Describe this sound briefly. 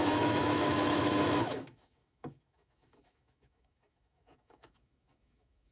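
Electric household sewing machine stitching at a steady speed, with a steady hum.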